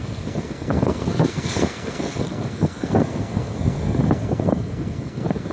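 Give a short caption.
Shallow surf washing and foaming around the shore, with wind buffeting the microphone in irregular gusts.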